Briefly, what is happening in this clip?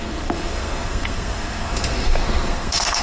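A few faint clicks.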